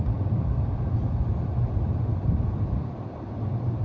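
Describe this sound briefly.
A 4-ton Bard wall-hung heat pump running in heat mode: a steady low hum under the rush of its fan's air.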